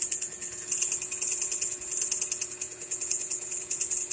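Night insects chirping: a faint, rapid, high-pitched pulsing that runs on evenly, over a low steady hum.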